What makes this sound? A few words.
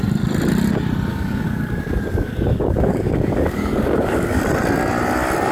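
dirt bike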